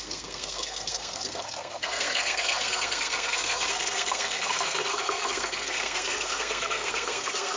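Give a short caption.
Tap water running onto a copper etching plate held under the tap in a sink.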